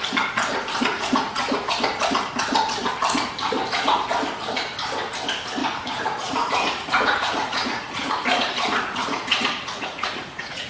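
Tiger cub licking and lapping at the tile floor: a quick, irregular run of wet clicks that tails off near the end.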